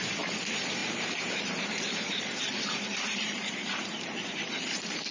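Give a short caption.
Pugs panting.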